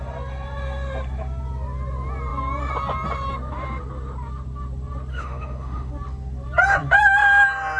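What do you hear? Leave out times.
A flock of hens clucking.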